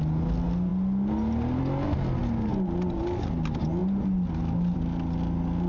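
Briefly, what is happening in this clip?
Nissan Laurel's RB20DET turbocharged straight-six pulling through a gear from inside the cabin.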